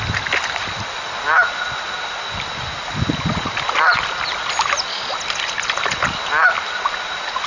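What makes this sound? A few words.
goose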